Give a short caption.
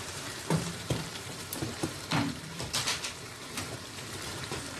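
Tomato and chicken sauce sizzling in a stainless steel pot with a steady hiss, while a wooden spoon stirs in spinach, scraping and knocking against the pot.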